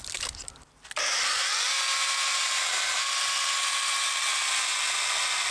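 Hychika battery-powered mini chainsaw starting about half a second in, its electric motor spinning up with a short rising whine, then running steadily as the chain cuts into the base of a green wood stump.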